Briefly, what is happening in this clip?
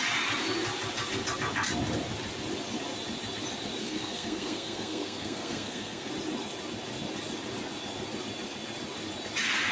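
Stainless-steel peanut frying machinery running: a steady mechanical clatter and rattle.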